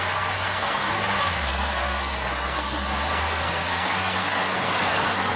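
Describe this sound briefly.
Small Komatsu crawler bulldozer's diesel engine running under load as it pushes dirt.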